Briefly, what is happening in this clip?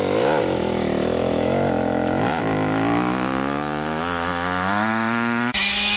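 1983 Honda CR50's 50cc two-stroke single-cylinder engine revving as the bike pulls away and rides.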